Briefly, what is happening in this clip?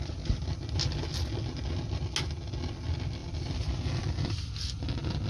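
A steady low hum of a running motor, with a few sharp clicks.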